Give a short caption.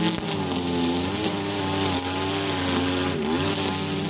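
Husqvarna 542RBS 42cc two-stroke backpack brush cutter running at full throttle, its engine pitch dipping and recovering again and again as the 2.2 mm nylon line bogs down in thick, tall grass, with a steady high whir from the spinning line.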